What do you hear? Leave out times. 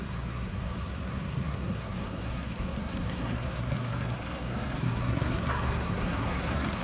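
Ingersoll Rand SV70 single-drum roller's diesel engine running steadily as the smooth steel drum rolls over dirt.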